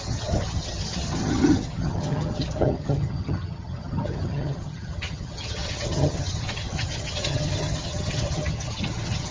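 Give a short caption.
Garden hose spraying water onto the concrete floor and walls of a pigsty as it is washed out.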